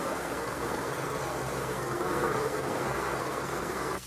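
Steady hiss with a low hum underneath and no distinct sounds: the background noise of an old 16mm film soundtrack.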